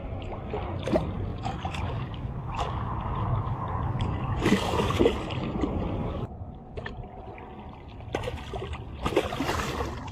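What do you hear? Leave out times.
Hooked tarpon thrashing at the surface: splashing and sloshing water.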